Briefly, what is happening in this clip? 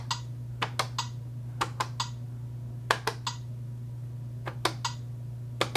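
Plastic push-buttons on a Giiker Smart Four light-up game board clicking as they are pressed one after another during a Lights Out puzzle, irregularly and often in quick pairs. A steady low hum runs underneath.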